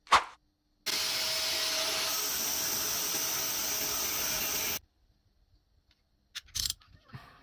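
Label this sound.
angle grinder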